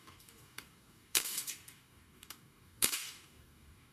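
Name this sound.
BB rifle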